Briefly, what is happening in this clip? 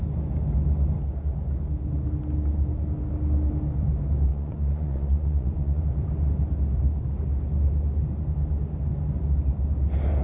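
Boat engine running steadily, a low rumble.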